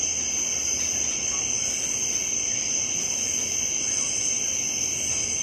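Night insect chorus, a steady high-pitched drone.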